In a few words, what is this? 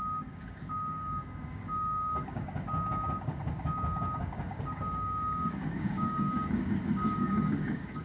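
backup alarm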